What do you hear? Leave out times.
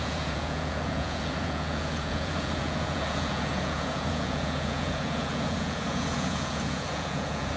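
Heavy mining machinery running steadily: the deep, even drone of the large diesel engines of a Terex RH170 front shovel excavator and the haul truck it is loading, with no distinct knocks or bangs.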